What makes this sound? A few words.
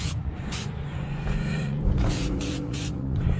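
spray paint can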